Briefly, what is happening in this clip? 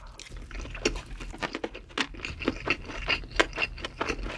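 Close-miked chewing of Spam and egg-roll kimbap coated in creamy carbonara sauce: steady wet, crunchy mouth sounds.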